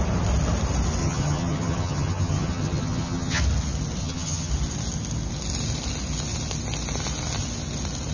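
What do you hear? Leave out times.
Whole Atlantic croaker sizzling in a wire grill basket over charcoal, marinade and juices crackling on the hot coals.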